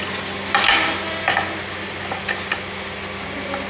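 A few light clicks and taps as hands handle a shuttle and the warp threads on a hand loom, over a steady low hum.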